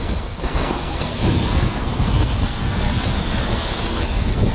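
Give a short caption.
Mountain bike descending a muddy downhill singletrack at speed: loud, steady wind rushing over the camera microphone, with the bike and tyres rattling over the rough, wet ground.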